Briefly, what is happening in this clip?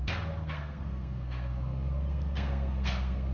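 A 2017 Chevrolet SS's 6.2-litre V8 idling as the car is driven down a car-hauler trailer's steel ramps.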